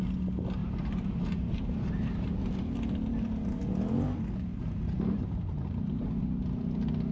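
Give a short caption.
Drag race car engine idling with a lumpy, uneven note, revved in several short throttle blips that rise and fall quickly.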